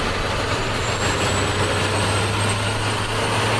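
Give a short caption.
Truck engine running steadily, a low hum under a constant rumble.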